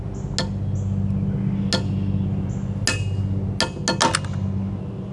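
A 3D-printed PETG-CF sliding tapered dovetail joint cracking as it is twisted in a vise with a socket and torque meter: single sharp snaps about a second apart, then a quick run of four near the end as the joint gives way.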